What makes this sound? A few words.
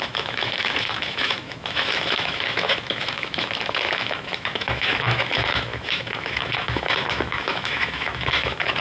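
plastic bag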